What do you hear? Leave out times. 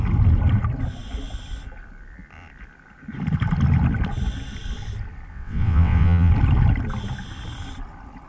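Scuba diver breathing through a regulator: a rumbling gush of exhaled bubbles.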